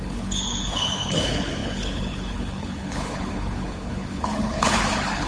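Sports shoes squeaking on a badminton court floor, with a few sharp knocks from racket and shuttlecock, the loudest about four and a half seconds in, over the steady hum of a large hall.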